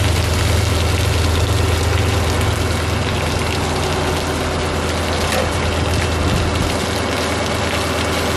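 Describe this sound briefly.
Marlin airport fire tender's 18-litre Detroit Diesel V12 running steadily while water hisses out of its roof-mounted monitor.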